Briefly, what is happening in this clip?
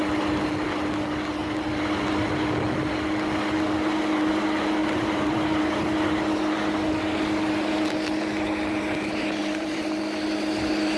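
Kawasaki Jet Ski's engine running at a steady cruising speed, a held drone that neither rises nor falls, over the rush of water under the hull.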